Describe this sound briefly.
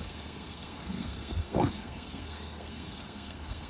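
Domestic pigs grunting.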